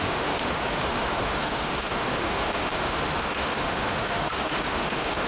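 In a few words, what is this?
rain, keyboard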